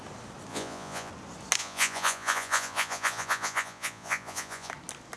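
A soft tennis racket strikes the rubber ball once about half a second in. A small group then claps for about two seconds, thinning out into a few scattered claps.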